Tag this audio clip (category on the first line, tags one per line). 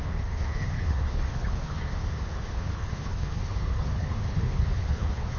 Soundscapes > Nature
phenological-recording
nature
alice-holt-forest
field-recording
raspberry-pi
soundscape
natural-soundscape
meadow